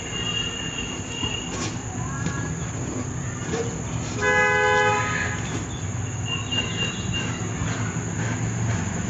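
A horn honks once, a steady multi-tone blast of under a second, about four seconds in. Faint thin high tones come and go over a low steady hiss.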